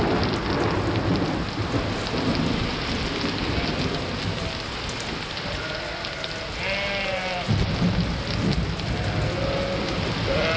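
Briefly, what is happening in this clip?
Rain falling steadily into standing water on a hard surface, a dense, even splashing hiss.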